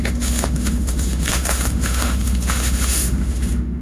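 Thin clear plastic bag crinkling as a mobile phone is taken out of it, with a few sharper crackles in the middle, stopping a little over three seconds in.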